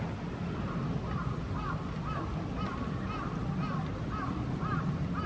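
A crow cawing over and over, about two short calls a second. There is a single sharp knock just after the start.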